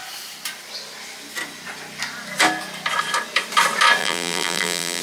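Metal clicks and clinks as the latch on the steel blade housing of a homemade banana-trunk chopper is worked open by hand, with sharper knocks about two and a half and four seconds in.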